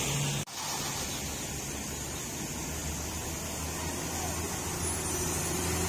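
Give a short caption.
Vehicle engines running steadily as cars pass slowly around a stuck truck, over a steady hiss.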